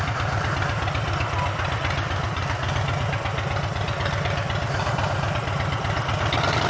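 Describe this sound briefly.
Motorcycle engine running while being ridden.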